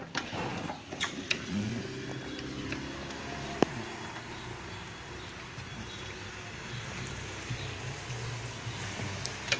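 A USPS mail truck's engine running at a steady idle close by. A few knocks and clicks come early on, with one sharp click about four seconds in.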